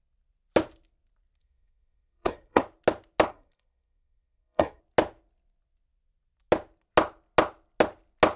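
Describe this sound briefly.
Hammer striking wood at medium distance, a series of sharp knocks. It starts with two quick runs of about five blows.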